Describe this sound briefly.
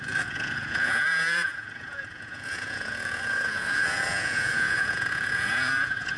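Quad bike (ATV) and dirt bike engines running in a group, with short revs.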